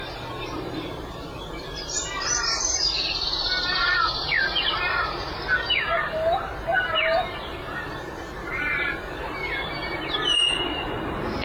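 Pied butcherbird singing faintly: a run of separate whistled notes, several gliding downward, with a few lower flute-like notes in the middle.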